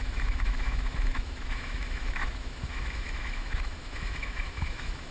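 Steady low rumble of wind on the microphone and water lapping against a small fishing boat's hull, with a few faint ticks.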